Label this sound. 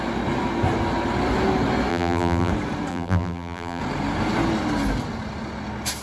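garbage truck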